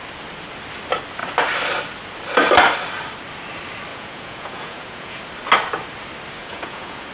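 Kitchenware being handled at the stove: a few sharp knocks and clatters of items set down on the counter and hob. The loudest is a double knock about two and a half seconds in, as a cutting board is put down beside the frying pan. A steady hiss runs underneath.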